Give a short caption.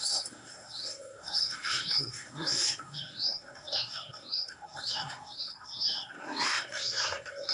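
A small bird chirping over and over, faint.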